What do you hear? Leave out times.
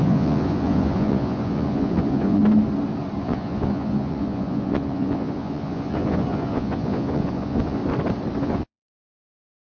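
Ship's engine humming under churning rough sea and wind buffeting the microphone.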